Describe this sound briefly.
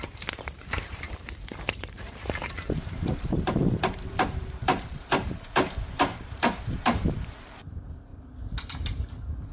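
A bonfire of branches crackling.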